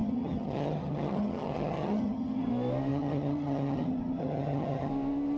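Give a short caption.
Peugeot 306 Maxi rally car's four-cylinder engine at high revs, heard from inside the cabin.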